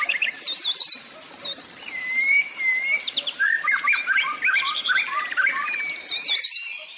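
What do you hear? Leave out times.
Birds chirping and trilling, with many short calls overlapping.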